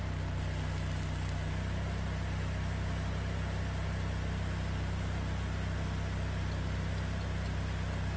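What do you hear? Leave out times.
Stick welding arc crackling and sizzling steadily as a bead is laid into the cracked steel of a mower deck, over the steady drone of an engine running at idle.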